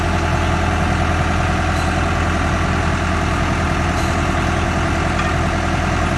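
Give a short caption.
Forklift engine running steadily near idle while it powers the hydraulic paper roll clamp, which turns its gripped load.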